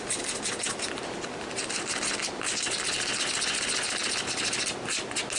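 Plastic spoon stirring and scraping a powder-and-water batter in a small plastic candy-kit tray: a quick, continuous run of small scrapes and clicks, getting denser and hissier about halfway through.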